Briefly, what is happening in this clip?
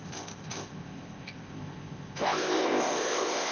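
Electric starter motor of a Ford tractor, with a new-style centrifugal-clutch Bendix drive, run on the bench.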